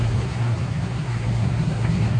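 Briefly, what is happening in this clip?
Heavy rain falling steadily.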